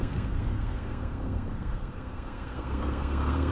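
Motorcycle engine running at a steady cruise, heard from the rider's seat together with road and wind noise; its tone rises a little near the end.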